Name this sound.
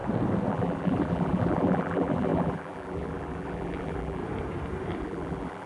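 wind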